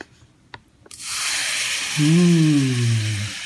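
Water poured from one plastic cup into another over baking soda and citric acid powder, starting about half a second in with a sudden steady hiss of pouring and fizzing as the powders react. A few light plastic clicks from handling the cups come before the pour.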